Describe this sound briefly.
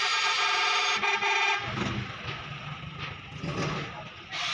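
Heavy electric drill driving a honing tool in a diesel engine's cylinder bore, polishing the bore.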